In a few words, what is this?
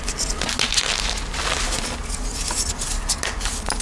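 gym chalk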